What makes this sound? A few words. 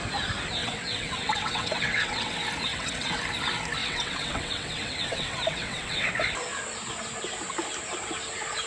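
chicks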